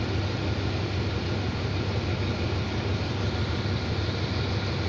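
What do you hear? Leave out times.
Diesel locomotive engine idling steadily with a constant low hum while the train stands at the platform.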